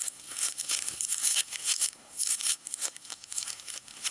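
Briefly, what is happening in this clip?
Plastic wrappers of Kinder chocolate bars and cardboard packaging crinkling and rustling as they are handled, in irregular crackles.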